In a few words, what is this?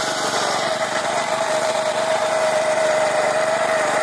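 cultivator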